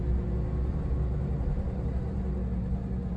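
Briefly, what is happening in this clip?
Scania DC9 diesel engine of a Scania L94UB bus running steadily with a low rumble, heard from inside the passenger cabin.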